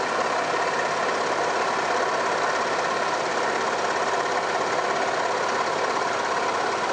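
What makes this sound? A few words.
scroll saw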